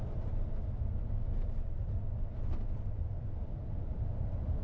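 Cabin noise of a Higer coach at highway speed: a steady, loud low rumble of engine and tyres on the road.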